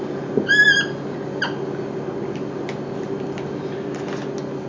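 Dry-erase marker on a whiteboard: a light tap as the tip meets the board, then a short high squeak, and a second, briefer squeak under a second later, over a steady low hum.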